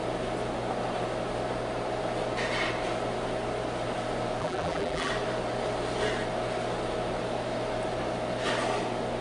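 Steady machine hum with a held mid-pitched tone, like a fan or air-conditioning unit running, with a few short, sharp sounds every few seconds on top.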